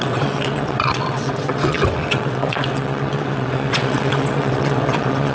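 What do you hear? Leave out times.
Eating at a table: chewing and slurping soup, with spoons and chopsticks clicking against bowls many times, over a steady low hum.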